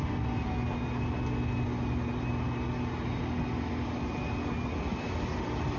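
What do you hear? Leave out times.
Liebherr R 976 hydraulic crawler excavator working: its diesel engine drones steadily under a faint wavering whine.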